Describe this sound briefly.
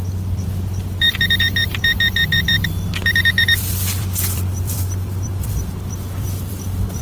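Shovel digging into soil, with repeated sharp scrapes and knocks.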